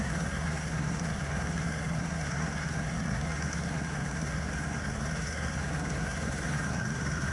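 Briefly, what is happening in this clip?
Lister Petter LT1 single-cylinder air-cooled diesel engine running steadily.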